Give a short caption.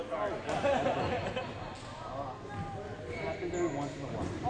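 Dodgeballs bouncing and smacking on a hardwood gym floor and off players, echoing in a large gym, with players shouting.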